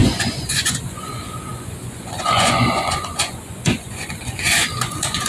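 Pencil point scratching along the edge of a small round craft piece as it is turned, scoring a guide line into it. Faint, in short scratchy stretches with a few light clicks.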